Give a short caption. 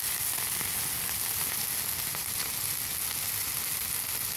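Kebabs and sausages sizzling and spitting on a grill over a wood-burning box stove, dotted with small pops and crackles.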